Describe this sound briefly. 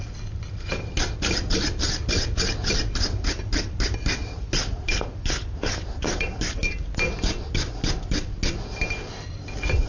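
A steel wire brush scrubbing back and forth over a forged iron horseshoe held in tongs on an anvil.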